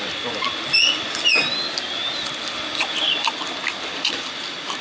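A person chewing a mouthful of sauce-coated fried chicken, with irregular wet clicks and lip smacks.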